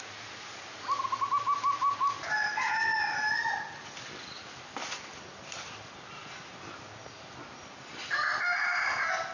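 Bird calls: a quick run of short repeated notes, then a longer call, and another loud call near the end.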